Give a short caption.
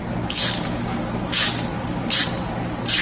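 Hand ratchet clicking in a series of short rasps, one with each swing of the handle, as it backs out the crank sprocket bolt in the cam chest of a Harley-Davidson Milwaukee-Eight 114 engine.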